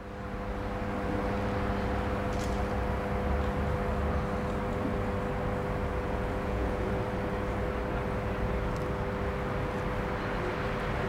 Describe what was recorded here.
audio_bialystok soundscape, the sound of power generator, at the galery located in the former power plant